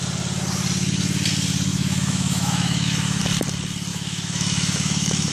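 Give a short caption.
An engine running steadily at an even speed.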